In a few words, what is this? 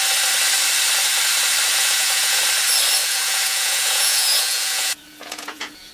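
table saw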